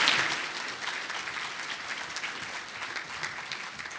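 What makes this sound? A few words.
applause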